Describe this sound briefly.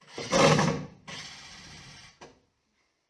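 Cordless driver backing screws out of a 2x4 on a wooden stanchion frame.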